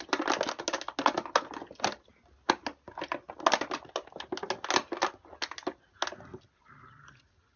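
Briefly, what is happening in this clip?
Rhodesian Ridgeback puppies making small, irregular smacking and clicking mouth and movement noises in bursts, with quieter gaps between them.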